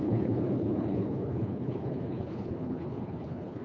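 Loud, steady rumbling noise that swells in the first second and slowly fades.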